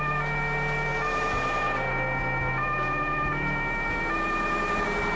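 Two-tone emergency-vehicle siren switching back and forth between a high and a low tone, over steady road and wind noise.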